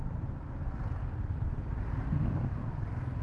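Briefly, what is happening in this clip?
Honda Supra GTR 150 motorcycle's single-cylinder engine running steadily as the bike is ridden at low speed, with a steady low rumble and a faint thin whine on top.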